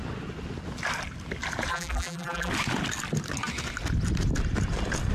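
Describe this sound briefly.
Water splashing and dripping as a bass is lifted from the lake in a landing net beside a kayak, with scattered sharp knocks and taps.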